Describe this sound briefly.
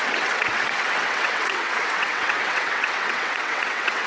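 Large audience applauding: a dense, steady patter of many hands clapping, with single sharper claps standing out here and there.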